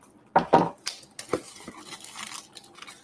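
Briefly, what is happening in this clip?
Baseball card packs and cards being handled.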